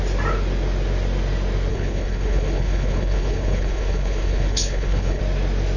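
Steady low electrical hum over room noise, with a faint short rustle about half a second in and a brief sharp rustle about four and a half seconds in, from a garment on a plastic hanger being handled.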